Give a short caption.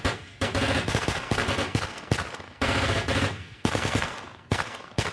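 Simulated machine-gun fire.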